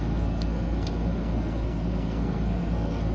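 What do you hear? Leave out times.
Small plastic clicks and ticks from handling the opened JBL Charge 5 speaker's plastic frame.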